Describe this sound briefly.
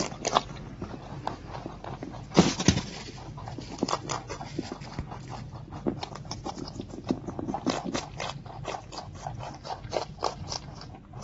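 Two rabbits chewing and crunching leafy greens such as spinach close to the microphone: faint, rapid runs of small crisp crunches.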